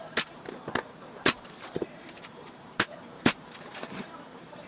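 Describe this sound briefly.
Pneumatic nail gun driving nails into wood.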